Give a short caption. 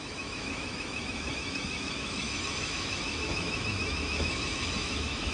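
Thameslink Class 700 electric multiple unit pulling away, its traction equipment giving a UFO-like whine that slowly rises in pitch as it gathers speed.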